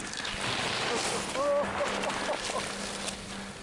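Skis swishing softly through powder snow as a skier turns, with a brief faint distant call from a person about one and a half seconds in.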